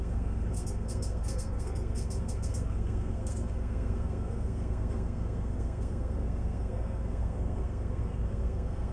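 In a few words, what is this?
scissors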